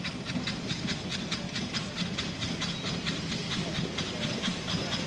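Steam locomotive standing in a station, hissing steam with a quick regular pulsing of about five beats a second, over a low rumble, with faint voices of people nearby.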